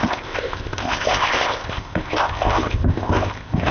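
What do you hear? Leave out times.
A hooked pike splashing at the water surface beside a kayak as it is reeled in, with scattered sharp clicks and knocks.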